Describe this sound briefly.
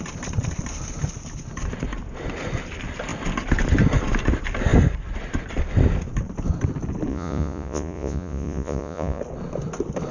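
Retro downhill mountain bike rolling fast down a rocky, leaf-covered trail.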